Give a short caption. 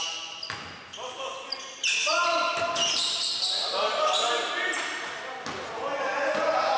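A basketball bouncing repeatedly on a hardwood court during live play, echoing in a large hall, with voices talking and calling out over it.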